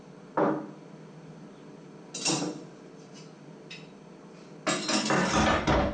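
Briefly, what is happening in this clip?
Kitchen items being handled and set down on a wooden counter: three separate knocks and clinks.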